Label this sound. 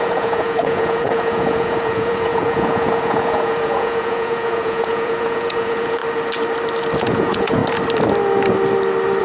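power tool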